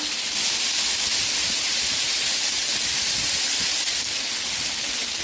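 Steady hiss of rushing water in a mountain stream, with irregular low rumbling underneath.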